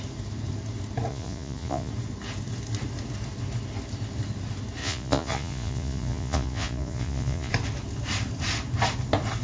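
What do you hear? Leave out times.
Chapati frying on a hot oiled pan, a steady sizzle over a constant low hum.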